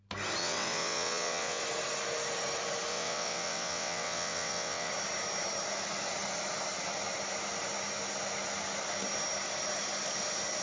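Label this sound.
shop vacuum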